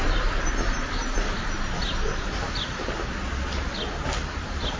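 A small bird chirping: short, falling chirps repeated every half second to a second, over a steady low rumble.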